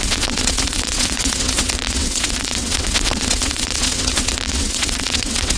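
Crackling static: irregular sharp clicks and pops over a steady hiss and a faint low hum.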